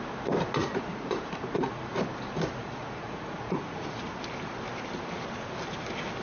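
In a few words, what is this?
plastic fasteners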